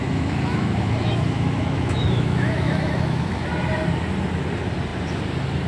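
Outdoor park ambience: a steady low rumble, with faint distant voices and a few faint bird chirps.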